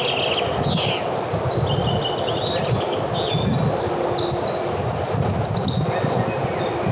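Outdoor ambience of small birds singing in short chirps and trills over a steady hiss, with irregular low rumbles underneath.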